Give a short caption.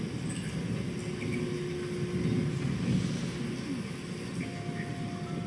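Concert band playing a quiet, low passage: a dark rumbling bed of sound with a few long held notes coming in over it.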